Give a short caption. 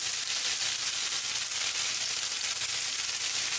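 Chicken and vegetables in teriyaki sauce sizzling steadily in a frying pan on low heat, with a few faint ticks.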